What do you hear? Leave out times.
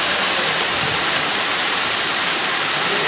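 Heavy rain falling steadily, hitting plastic tarpaulin sheeting.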